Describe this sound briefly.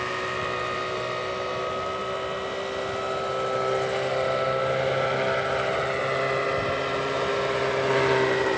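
Radio-controlled scale MD-500 (OH-6 Little Bird) model helicopter in flight.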